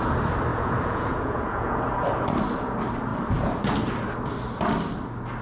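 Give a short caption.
A dozen or so sharp thumps and knocks at irregular intervals over a steady low background.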